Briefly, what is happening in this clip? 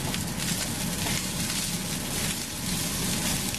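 Cooled cooked rice frying in garlic oil in a nonstick frying pan: a steady sizzle and crackle while a spatula stirs and breaks up the rice.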